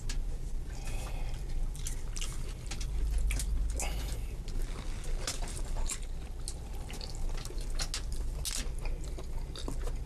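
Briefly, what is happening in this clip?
Boiled crab shells being cracked and picked apart by hand, giving irregular sharp clicks and crunches, with wet eating and chewing sounds.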